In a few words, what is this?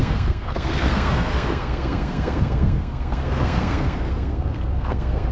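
sea water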